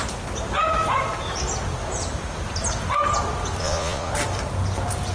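Two short animal calls, one about half a second in and a louder one a little past halfway, over small birds chirping.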